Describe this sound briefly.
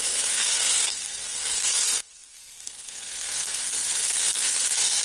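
Beef steak sizzling steadily in hot olive oil in a stainless steel frying pan.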